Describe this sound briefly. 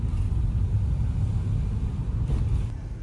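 Road and engine noise of a moving Toyota car heard inside its cabin.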